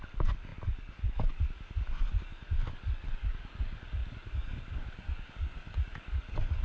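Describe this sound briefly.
Mountain creek rushing over rocks, a steady hiss of whitewater. Over it come frequent low thuds and occasional sharp knocks from walking over the rocky creek bed, which jostles the camera.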